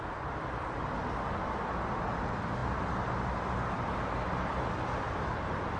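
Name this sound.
noise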